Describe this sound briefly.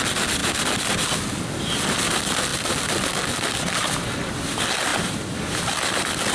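A knife cutting through clumps of tall grass: crisp tearing and crackling strokes that come in several short bursts, with the grass rustling.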